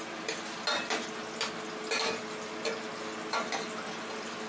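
A metal utensil clinking against the sides of a stainless-steel saucepan as ramen noodles are stirred, sharp knocks about once or twice a second. Underneath, a steady sizzle of battered fish frying in oil in a skillet.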